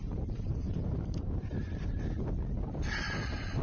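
Strong wind buffeting the microphone as a loud, steady low rumble, with a brief burst of hiss about three seconds in.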